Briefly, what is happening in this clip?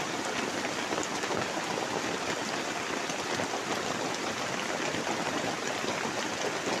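Heavy rain falling steadily on a tarp shelter and the forest around it, a continuous hiss with faint scattered drop ticks.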